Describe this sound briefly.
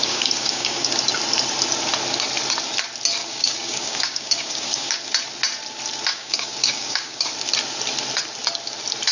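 Chopped garlic and ginger sizzling in hot oil in a metal pan, the first sauté for arroz caldo.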